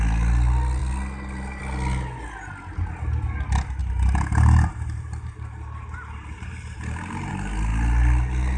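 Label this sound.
tractor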